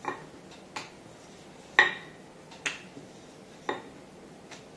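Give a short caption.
Wooden rolling pin rolling out a ball of dough on a plate, the plate and pin clacking against the stone counter with each stroke.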